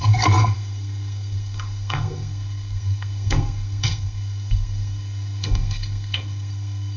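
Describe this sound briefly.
Long metal spoon clinking against a small metal cup as it stirs hot vanilla pudding: a string of light ticks at uneven intervals.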